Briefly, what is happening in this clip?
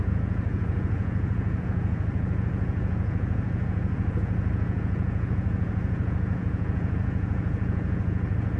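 Panasonic top-loading washing machine in its spin cycle, the tub spinning at high speed with a steady low hum.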